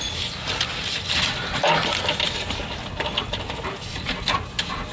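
Small clicks and taps of hands handling a truck's hydraulic clutch slave cylinder on its bracket, with two louder knocks, one about one and a half seconds in and one near the end.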